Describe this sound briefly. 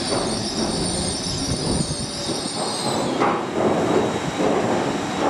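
TransPennine Express Class 802 bi-mode train braking as it comes in to stop, with high-pitched brake squeal.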